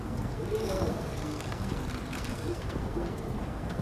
A recording near the waterfront then on place Saint Michel, a sunday in spring its usually crowded, with a flea market and peoples at cafés and restaurants. We can hear the echo of the empty place with the few people talking.
The place where I live, never sounded like that before.
Nouvelle-Aquitaine, France métropolitaine, France, 29 March, 12:30